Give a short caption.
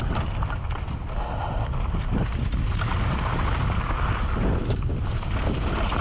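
Wind buffeting an action camera's microphone as a downhill mountain bike rides fast down a rocky dirt trail. Frequent knocks and rattles from the bike and tyres come through as it hits rocks and bumps.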